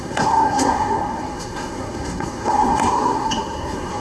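Tennis balls struck by a racket on one-handed backhands: two sharp pops about two and a half seconds apart, each ringing briefly in the metal-roofed hall, with lighter knocks of the ball around them. A short high squeak comes near the end.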